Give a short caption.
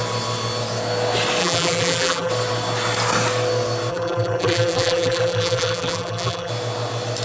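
Bissell vacuum cleaner running steadily with a constant motor whine, its hose sucking up debris from a bare, gritty floor, with brief crackling surges as grit and scraps rattle through several times.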